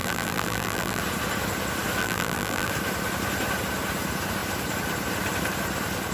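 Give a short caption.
Steady mechanical drone, like a motor or engine running nearby, with a constant hum that does not change.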